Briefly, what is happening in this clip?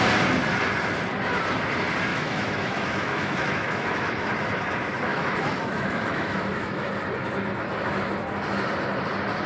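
Nitro roller coaster's chain lift running as a train climbs the lift hill.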